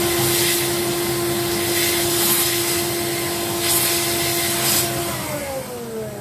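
Vacuum cleaner running with a steady whine, sucking dust from an electric motor, sounding rough. About four and a half seconds in it is switched off and its pitch falls as the motor winds down.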